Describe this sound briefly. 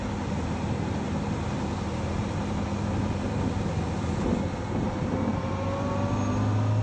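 Motorcycle engine accelerating through the gears.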